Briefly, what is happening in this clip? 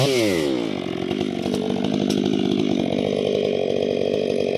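Stihl 500i two-stroke chainsaw with a 34-inch bar running steadily at the tree.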